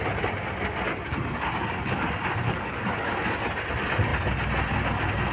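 Heavy rain falling on a car, heard from inside the cabin as a steady hiss over the car's low rumble. The rumble grows stronger about four seconds in.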